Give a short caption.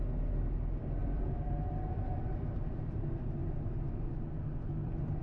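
Kubota M7060 tractor's four-cylinder diesel engine running steadily as the tractor drives, heard from the cab, its pitch drifting slightly up and down.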